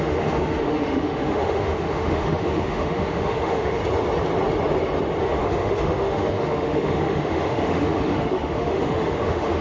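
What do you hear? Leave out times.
Passenger coaches of an Indian Railways express rolling past close by at speed, a steady rumble with the clatter of wheels on the track.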